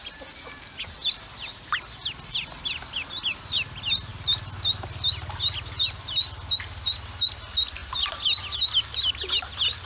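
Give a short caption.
A group of Pekin ducklings peeping.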